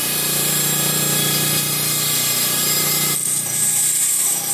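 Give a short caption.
An electric grinding tool's motor running steadily.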